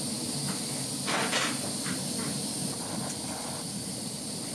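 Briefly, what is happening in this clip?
Steady hiss of a small gas torch's blue flame heating a thin glass tube for lampworking. A few short clicks cut through it.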